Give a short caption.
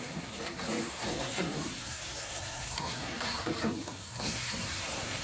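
Food frying and sizzling in a steel wok on a gas stove, with a metal spatula scraping and knocking against the pan as it is stirred and tossed.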